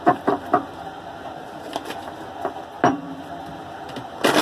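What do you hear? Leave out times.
A deck of oracle cards shuffled by hand: irregular crisp snaps and taps of the cards against each other, in small clusters.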